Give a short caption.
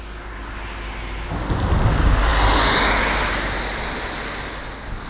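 A road vehicle driving past.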